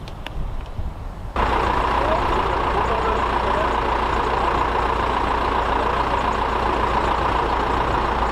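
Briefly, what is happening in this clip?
A steady engine running.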